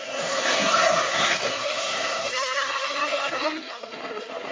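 Williams-BMW FW26 Formula One car's 3-litre V10 at high revs, a loud high-pitched engine note passing close by. It is loudest in the first second and a half, then fades as the car pulls away.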